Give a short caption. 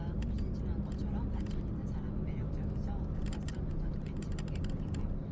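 Steady low rumble of a moving van's cabin.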